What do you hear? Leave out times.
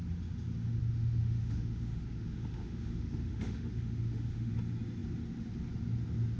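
A steady low rumble of the kind made by a vehicle engine or road traffic, swelling and easing.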